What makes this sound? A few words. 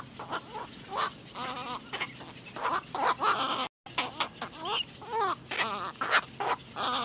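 heron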